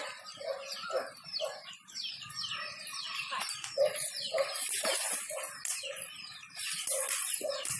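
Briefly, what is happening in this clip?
Small birds chirping over and over, with sharp pops and crackles from anchovies frying in hot oil.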